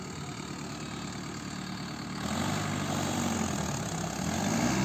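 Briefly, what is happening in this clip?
Solis tractor's diesel engine running under load as it pulls a tillage implement across the field.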